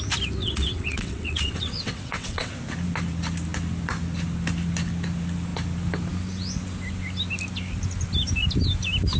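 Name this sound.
mortar and pestle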